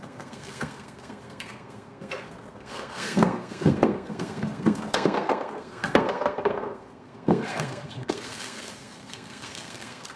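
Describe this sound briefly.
Hands opening a cardboard shipping box and pulling out a boxed laptop: rustling, scraping and knocks of cardboard and packing.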